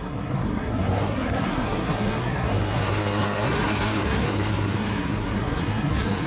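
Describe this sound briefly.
City street traffic: a low rumble.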